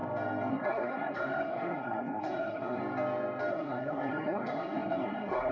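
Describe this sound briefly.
Full peal of swinging church bells, tuned on A-flat with the largest bell on low A-flat, mostly cast by Johann Hahn of Landshut. Many bells strike out of step, so the strokes overlap into a continuous, steady clang with a deep hum beneath.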